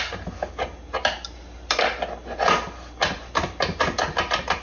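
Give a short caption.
Metal wrench clicking and clinking against the rear axle and chain adjuster nuts of a Yamaha FZ1 as they are loosened to slacken the drive chain.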